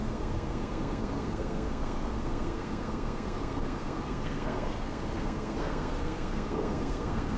Alte City Pension, Rankestraße - morning staircase activity
tenants and hotel guests walking up and down the stairs, leaving the building for breakfast. someone still using the dail-up connection. rustle of winder jackets. so dominant and present yet hardly noticeable in the whole set of everyday sounds. one of many sounds we filter out i guess.